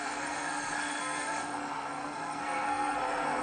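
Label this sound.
hydraulic pump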